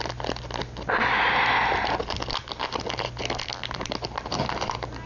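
Foil trading-card pack wrapper crinkling in the hands, with one drawn-out rip of the foil a little over half a second in.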